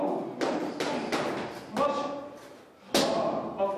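Kicks and punches landing on Thai pads: a run of about five sharp thuds, the loudest a little past three seconds in.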